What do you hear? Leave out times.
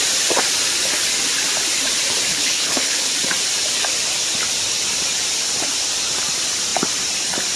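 Footsteps crunching on a dirt forest trail over the steady hiss of creek water, which slowly fades.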